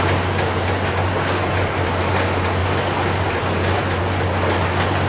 大仁街, Tamsui District - raindrop
early morning, rain, raindrop, Traffic Sound
Zoom H2n MS+XY